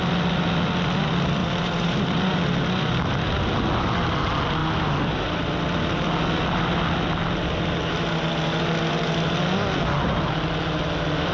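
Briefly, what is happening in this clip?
A multirotor drone's motors and propellers buzzing steadily in flight, heard from the drone's own camera, mixed with rushing wind noise.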